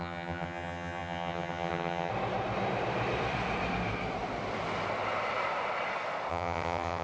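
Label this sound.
freight train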